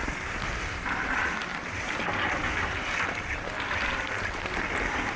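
Steady rushing noise of skiing downhill: skis sliding over hard, icy snow, mixed with wind across the microphone, with a few faint ticks.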